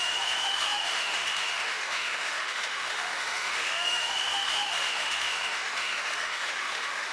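Audience applauding, with two long high-pitched cheers held over the clapping; the applause fades out near the end.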